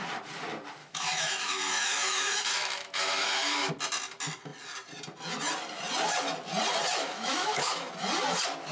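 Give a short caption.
Drumhead rubbed and scraped as free-improvised percussion.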